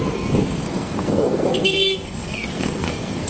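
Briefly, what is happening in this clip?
Busy market-street traffic: motorcycles, tricycle taxis and cars running past, with background voices.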